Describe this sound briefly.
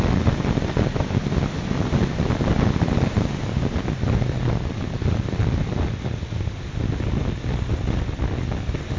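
Triumph Tiger 955i's three-cylinder engine running under way, with heavy wind rush on a mirror-mounted microphone.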